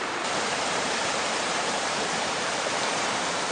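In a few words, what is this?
waterfall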